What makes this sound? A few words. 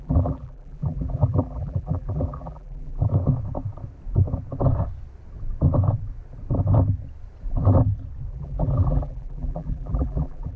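water splashing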